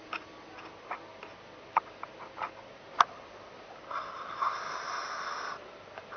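Inside a moving electric train carriage: scattered sharp ticks and clicks of interior fittings rattling and creaking, with a harsher squeaking rasp lasting about a second and a half past the middle.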